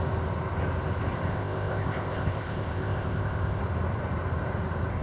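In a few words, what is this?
boat engine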